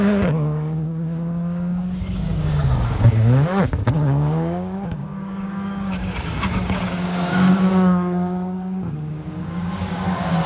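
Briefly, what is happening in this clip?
Škoda Fabia R5 rally car's 1.6-litre turbocharged four-cylinder engine driven hard, its pitch climbing through the gears and dropping at each shift. The sound comes in several separate passes, each cut off suddenly as the next begins.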